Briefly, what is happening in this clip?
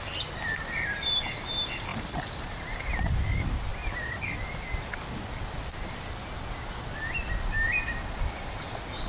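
Small birds chirping over and over.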